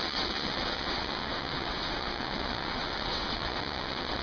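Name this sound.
swimmers splashing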